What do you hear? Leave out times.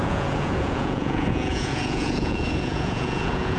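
Wind rushing over a GoPro's microphone on a road bike at about 40 km/h, a steady low rumble mixed with highway traffic noise.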